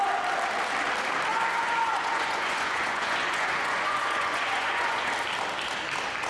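Audience applauding steadily, a dense patter of many hands clapping, with a few voices calling out over it.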